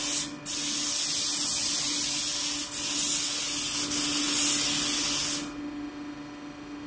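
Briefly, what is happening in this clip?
DeVilbiss GTi Pro compressed-air spray gun hissing as it sprays 2-pack base coat.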